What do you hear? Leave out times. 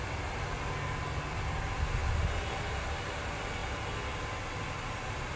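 Handheld hair dryer blowing steadily, a constant rushing noise with a faint whine, broken only by a few small knocks.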